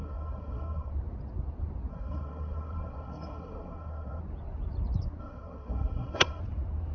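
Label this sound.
golf club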